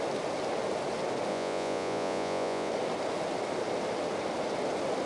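Steady rush of running water, an even, unbroken noise with no other sound standing out.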